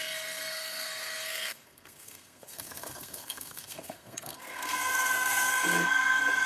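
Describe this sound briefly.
Wood lathe running with a paper towel held against the spinning spalted beech workpiece to apply finish, the motor giving a steady hum with fixed tones.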